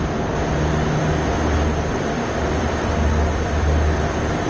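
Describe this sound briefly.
Steady mechanical drone: a constant hum with several steady tones over an uneven low rumble, with no clear changes.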